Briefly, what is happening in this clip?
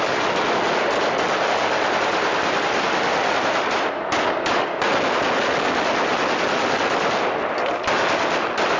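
Several AK-47 rifles firing on automatic at once, overlapping into a near-continuous stream of shots.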